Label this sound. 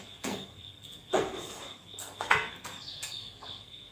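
sewing machine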